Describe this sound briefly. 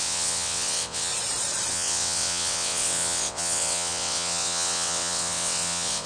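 Aerosol can of Plasti Dip rubber coating spraying in long, steady hissing passes as a heavy third coat goes onto a car grille, with a few very short breaks in the spray.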